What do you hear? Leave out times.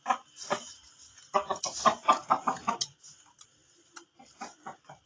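Aseel rooster clucking.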